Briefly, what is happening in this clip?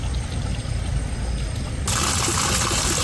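Outdoor sounds changing in abrupt cuts.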